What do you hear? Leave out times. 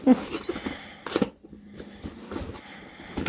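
A dog breathing and making small noises as it noses around an empty cardboard box.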